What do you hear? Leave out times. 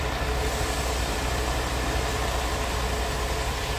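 Scania G-series tractor unit's diesel engine idling steadily, a constant low hum heard from inside the cab.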